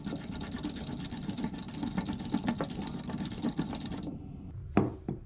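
Old metal bathtub drain flange being unscrewed with a drain removal tool: a continuous grating, ratcheting scrape of metal threads turning, which stops about four seconds in. A single sharp knock follows near the end.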